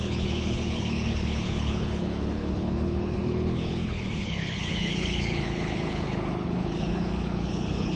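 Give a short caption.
Racing go-kart engine running steadily under throttle, heard onboard, its pitch rising and dipping a little through the laps, with stretches of higher hiss mixed in.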